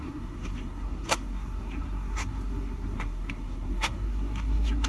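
Eating sounds: chewing, with scattered sharp clicks of a plastic utensil against a takeout food container, over a low steady rumble.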